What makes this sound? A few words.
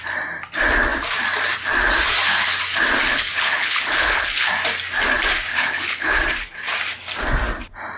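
panting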